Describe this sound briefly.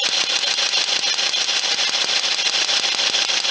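Bosch ignition coil from a Ford Focus 2.0 Duratec, pulled off its spark plug and held just above the aluminium fuel rail, snapping with high-voltage sparks in a fast, even ticking over the running engine. A steady spark like this shows the coil is good.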